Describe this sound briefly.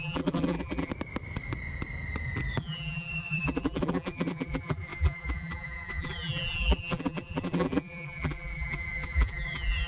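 Aerial fireworks display: a steady barrage of mortar launches and shell bursts with crackling.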